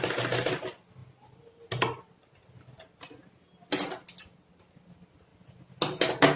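Traditional black domestic sewing machine stitching with a rapid clatter that stops about a second in. A few separate sharp clicks and knocks follow as the stitched fabric strip is handled and pulled away from the machine.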